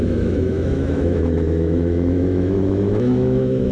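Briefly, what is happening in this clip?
A 2015 Kawasaki ZX-10R's inline-four running loud through an aftermarket exhaust under way.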